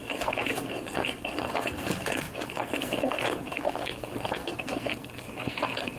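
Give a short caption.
Close-miked eating sounds: crunching and chewing of a crispy fried burrito coated in crushed chips, many small irregular crackles and mouth noises.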